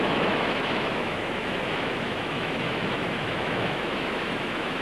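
Ocean surf breaking on a beach: a steady rushing wash of waves.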